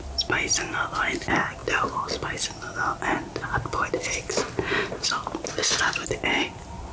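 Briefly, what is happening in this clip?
A woman whispering, with a few small clicks in between.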